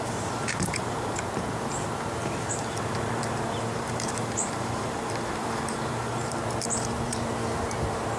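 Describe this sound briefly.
A few sharp clicks from the metal parts of a paintball marker being handled and fitted together.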